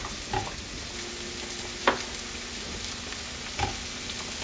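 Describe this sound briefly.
Onions, mushrooms and garlic sizzling steadily in a frying pan.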